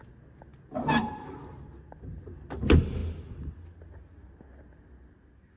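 Two loud thunks, one about half a second in and one about two and a half seconds in, each with a short ringing tail.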